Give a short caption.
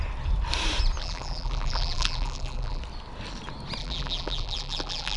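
Birds chirping and calling in many short, quick notes.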